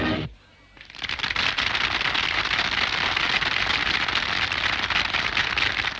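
A military brass band's march stops on its final chord just under half a second in. After a short pause, a crowd breaks into steady applause.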